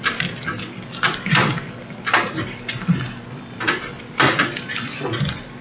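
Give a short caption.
Irregular clicks, taps and rustles of hands sewing a hair weft onto a mesh wig cap close to the microphone: needle and thread pulled through, and fingers brushing the hair and cap.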